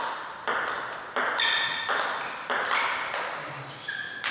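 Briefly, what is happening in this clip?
Table tennis rallies: the plastic ball clicking off the rackets and the table in quick, uneven succession.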